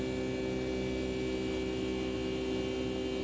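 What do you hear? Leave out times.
Steady drone of a Boeing 757-200's twin turbofan engines during climb-out, heard inside the passenger cabin from a seat over the wing. A loud, even rush carries several steady humming tones at an unchanging level.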